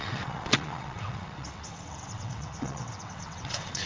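A wedge striking a golf ball on a short pitch shot: one sharp click about three-quarters of a second in, over faint outdoor ambience. A quick, even run of faint high ticks follows in the middle.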